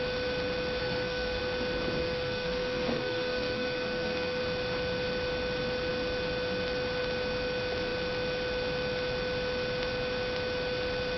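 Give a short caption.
A faint, steady electrical hum with a clear mid-pitched tone and fainter higher tones over low hiss.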